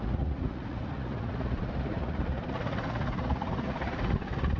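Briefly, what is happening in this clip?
Westland Sea King helicopter hovering low, its rotors and twin turbine engines running with a steady low drone.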